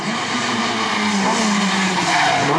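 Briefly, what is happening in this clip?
Historic rally cars driving hard through bends one after another, each engine note dropping and climbing as they brake, shift and accelerate.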